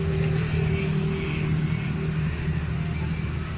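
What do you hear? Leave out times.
Small metallic clicks and clinks from a feeler gauge and tools working the valve rocker arms of a Suzuki Alto 1000cc engine during a tappet clearance check, over a steady low vehicle rumble.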